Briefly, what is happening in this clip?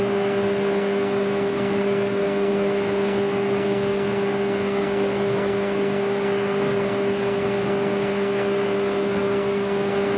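Machinery of a wood-sawdust pellet production line running: a loud, steady drone with a strong low hum and its higher overtone over a constant mechanical rush.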